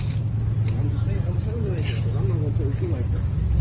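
Steady low hum of a city street with traffic, under a voice talking indistinctly for a couple of seconds in the middle. Two sharp clicks, one just after the start and one about two seconds in.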